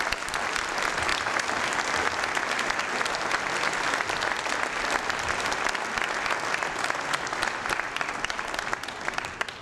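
Audience applauding: a steady, dense clapping of many hands that begins to die down near the end.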